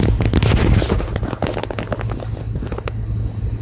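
Footsteps crunching through snow, with a dense run of crunches and knocks in the first two seconds that thins out afterwards.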